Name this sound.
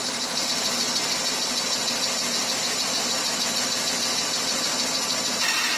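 bandsaw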